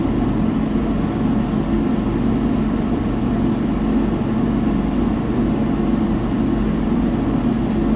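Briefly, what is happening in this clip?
Wood-burning stove running with a steady whirring hum and a low drone, with a couple of faint ticks.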